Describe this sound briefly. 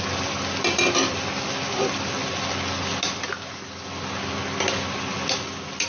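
Catfish and Thai eggplant sizzling steadily in a nonstick pan, with a spatula clacking and scraping against the pan now and then as the dish is stirred.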